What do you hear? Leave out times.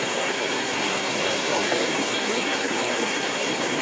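Fast, turbulent floodwater of the Godavari river at full level, rushing with a steady roar.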